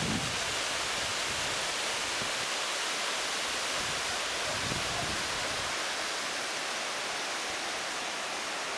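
Steady rush of the Gega waterfall, water pouring down a cliff face into a pool.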